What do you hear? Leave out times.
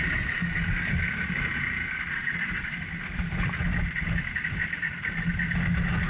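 Yamaha Enduro 75 two-stroke outboard motor running steadily at cruising speed, with a continuous low rumble and a steady high whine, as the skiff pushes through choppy water.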